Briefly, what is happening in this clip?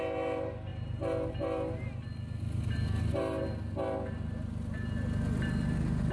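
BNSF diesel locomotive's multi-chime air horn sounding a series of blasts.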